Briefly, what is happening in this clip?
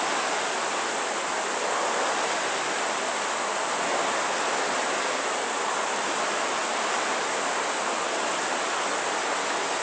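Several Concept2 air-resistance rowing ergometers running at once under racing effort.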